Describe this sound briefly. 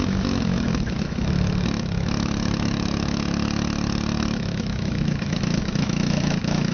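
Briggs & Stratton LO206 single-cylinder four-stroke kart engine running hard at racing speed.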